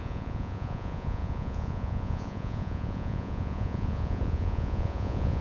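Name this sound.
background rumble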